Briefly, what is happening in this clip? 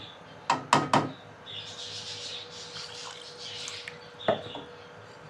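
Wooden spoon stirring a thin meat broth in a metal pot: the liquid sloshes, and the spoon knocks against the pot now and then.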